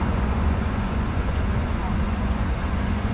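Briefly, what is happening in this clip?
Idling vehicle engines and road traffic: a steady low hum.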